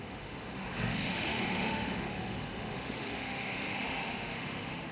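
Road and engine noise inside a moving car's cabin, with trucks passing alongside; the rumble grows louder about a second in and then eases slightly.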